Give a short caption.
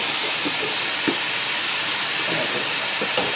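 Seasoned chicken pieces sizzling in a pot over a wood fire: a steady hiss with scattered pops and crackles.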